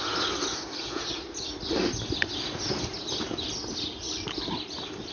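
Small birds chirping steadily from the street's hedges and gardens, with the walker's footsteps on the pavement.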